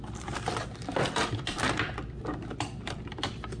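Trading cards being pulled out of their pack by hand: irregular clicks and crinkles of card stock and wrapper, the sharpest about a second in.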